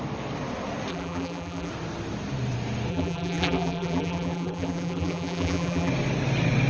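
Motor vehicle engine running on the street, a steady low hum that grows louder toward the end, with a brief rising whine about three seconds in.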